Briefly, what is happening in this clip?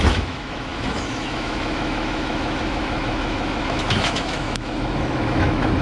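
Autocar Xpeditor side-loader garbage truck's diesel engine running steadily while its automated arm lifts and tips a cart into the hopper, with several sharp bangs and hisses along the way.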